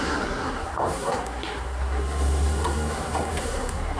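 Scattered small metal clicks and scrapes as the nut for a rip fence's fine adjustment knob is worked into the slot of an aluminium guide rail, over a steady low hum that grows louder about halfway through.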